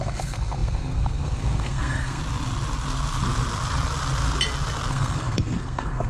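A dark fizzy soft drink poured from a plastic bottle into a glass, the carbonation hissing and fizzing as foam builds, over a steady low rumble. A single sharp click comes near the end.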